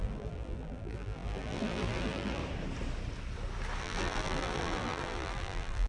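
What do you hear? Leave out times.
Wind rushing over the microphone outdoors, swelling and easing.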